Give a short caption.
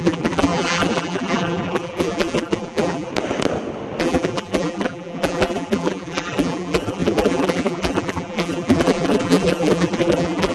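A 250-shot, 1-inch consumer fireworks cake firing.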